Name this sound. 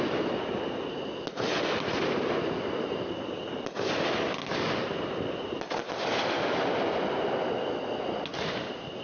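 fireworks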